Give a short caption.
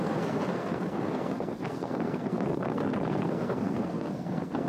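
Steady wind noise buffeting the microphone over the rush of water from a sailboat's wake.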